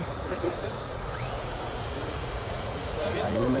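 Wind rumbling on the microphone. From about one and a half seconds in, a steady high-pitched whine comes in and holds: the electric motor and propeller of a radio-controlled E-flite Piper J3 Cub flying overhead. A man's voice starts near the end.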